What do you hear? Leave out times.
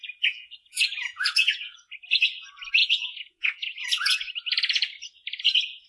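Birds chirping and singing in a dense run of short, high calls and trills with barely a pause: a dawn chorus at the water's edge.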